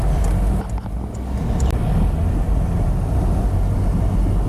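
Low, steady rumble of a car's engine and tyres heard from inside the cabin while driving, dipping briefly about a second in.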